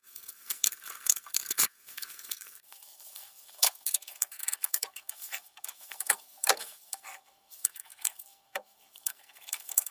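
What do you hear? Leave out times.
Metal lathe running with a steady whine while center-drilling a workpiece.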